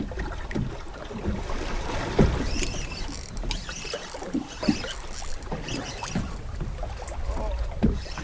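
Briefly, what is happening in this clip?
Water slapping and lapping against the hull of a drifting boat in irregular splashes over a steady low rumble.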